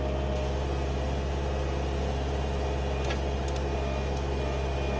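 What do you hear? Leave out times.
Gehl 4625SX skid steer's diesel engine running steadily under load, powering a Rut Mfg. 60-inch hydraulic brush cutter. A few sharp cracks of brush and sticks being cut break through here and there.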